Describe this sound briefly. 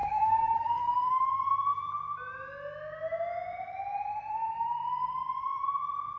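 Fire alarm sounder giving a slow-whoop evacuation tone.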